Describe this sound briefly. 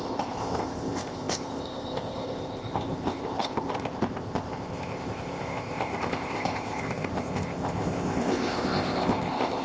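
Narrow-gauge steam train approaching and passing close by.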